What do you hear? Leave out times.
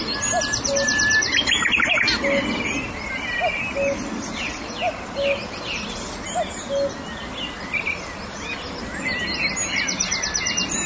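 Wild birds chirping and calling.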